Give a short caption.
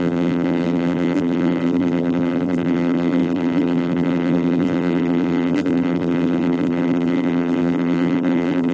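Airbus A320 cabin noise in flight during the descent: a steady engine drone with a constant low hum over the rush of air along the fuselage.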